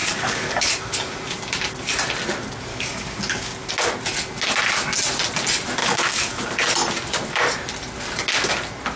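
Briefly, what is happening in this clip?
Irregular scraping, clicking and rustling as old potting soil and substrate are raked and teased out of a bonsai's root ball during repotting.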